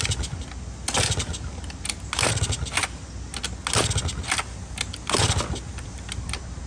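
Honda Spree's 49cc two-stroke scooter engine being kick-started, the kick lever clanking about once a second as the engine turns over without firing. The rebuilt carburetor is still empty of fuel.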